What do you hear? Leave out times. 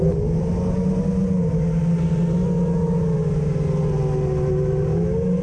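FPV quadcopter's brushless motors whining, the pitch wavering up and down with the throttle.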